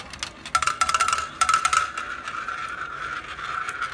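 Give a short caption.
Glass marbles rolling around the plastic spiral and funnel bowls of a toy marble run.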